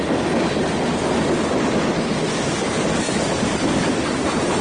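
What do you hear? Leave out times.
Freight cars rolling past close by: a loud, steady rush of steel wheels on rail, broken by a few sharp clicks from the wheels and trucks.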